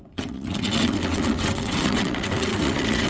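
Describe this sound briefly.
Vehicle driving along: a steady road and engine rumble.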